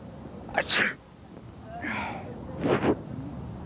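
A man forcing a sneeze on cue close to a handheld microphone: a sharp burst of breath about a second in, and another near the end.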